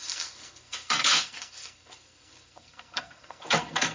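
Two short bursts of metal clatter and clicks, about a second in and again near the end. This is metal parts being handled at a lathe's spindle nose; the last burst comes as the newly made thread protector screwed onto the spindle of a 12-inch Atlas/Craftsman lathe is gripped and turned by hand.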